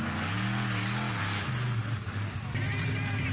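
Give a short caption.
Monster truck engine revving hard and dropping back again and again as the truck drives around the arena.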